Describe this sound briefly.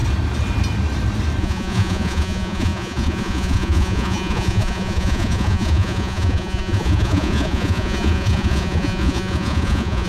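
Cars of a very slow CSX freight train rolling past close by: a steady, low-pitched sound of wheels on rail that keeps an even level throughout.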